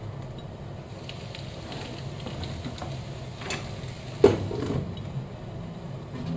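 Mussels crackling and sizzling in a covered pan over a gas burner, with a sharp clank just under four and a half seconds in, the loudest sound, as the glass lid is lifted and the shells are handled, followed by a few smaller clicks.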